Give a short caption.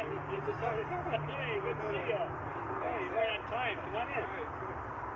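Several voices talking at once over a steady rushing noise.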